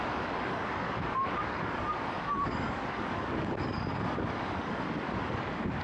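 Steady outdoor background noise: road traffic rumble mixed with wind buffeting the microphone, with a few short chirps between about one and two and a half seconds in.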